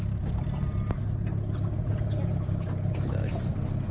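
Small outboard motor on an aluminium tinny running steadily as the boat moves slowly over the water, with a light click about a second in.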